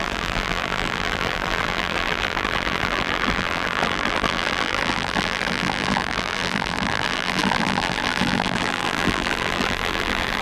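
A train passing through the station at speed: a rush of wheel and air noise builds to its peak near the middle and then fades. A run of quick clicks comes from the wheels crossing rail joints as the coaches go by.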